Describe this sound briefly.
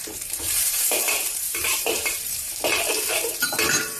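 Carrot and shiitake mushroom slices sizzling in hot oil in a wok, with a metal wok spatula scraping and clinking against the pan as they are stir-fried.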